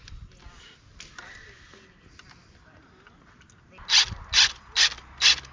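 Ratchet wrench clicking in short, even strokes, about two a second, from about three and a half seconds in, as a bolt through wooden deck framing is tightened by hand. Before that there are only faint clicks of handling.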